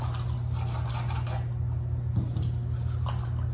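Baking soda being poured and spooned through a paper funnel into a plastic bottle: faint rustling and scraping, with a single soft knock about two seconds in, over a steady low hum.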